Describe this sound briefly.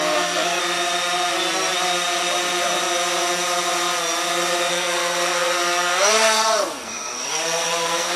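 Quadcopter drone hovering close by, its propellers giving a steady buzzing whine.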